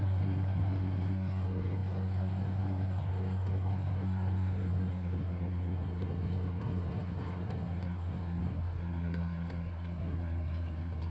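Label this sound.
bulldozer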